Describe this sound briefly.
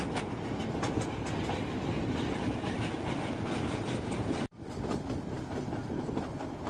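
Narrow-gauge Kangra Valley Railway train running, with a steady rumble and a clatter of wheels on the rails, heard from an open coach doorway.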